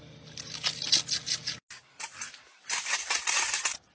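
A dog crunching a crisp snack over the steady low hum of a car interior. After a sudden break, a burst of harsh rasping, scraping noise.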